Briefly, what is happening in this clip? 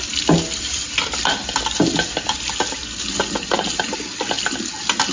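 Tap water running and splashing off a plastic coffee-grinder bean hopper into a stainless steel sink, as the hopper is rinsed and turned in the hands. Scattered sharp clicks and taps come through the steady splashing.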